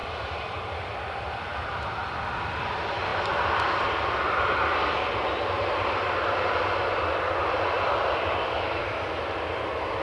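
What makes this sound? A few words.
jet airliner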